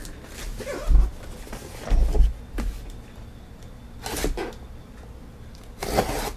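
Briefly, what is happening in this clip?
Hobby boxes of trading cards being taken out of a cardboard shipping case by hand and set down in a stack: irregular knocks, scrapes and rustles of cardboard and shrink-wrap.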